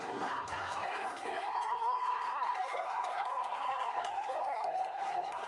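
Heated shouting match in Korean: several people yelling over one another in a crowded room, one voice holding a long, loud yell through the middle.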